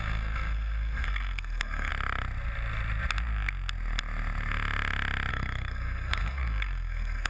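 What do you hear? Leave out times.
Snowmobile engine running under way as the sled travels over snow, its pitch rising and falling a few times with the throttle, over a steady low rush of wind on the camera microphone.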